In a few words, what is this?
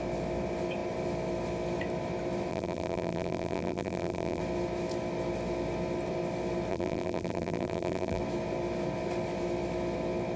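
chewing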